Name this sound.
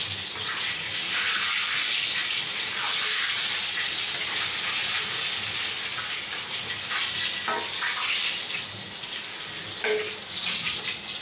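frying food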